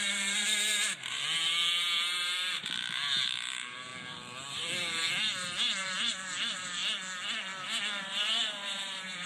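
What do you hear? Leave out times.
Radio-controlled mono-hull race boat's motor running at high speed, a steady droning whine that climbs slightly in pitch.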